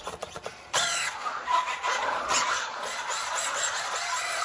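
Team Associated RC10B6.3 electric buggy driving fast on carpet: its brushless motor whines up and down in pitch over the rush of the tyres scrubbing the carpet, starting about a second in after a few light clicks.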